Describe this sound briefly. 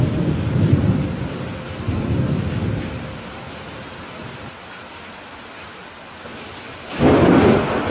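Steady rain with thunder.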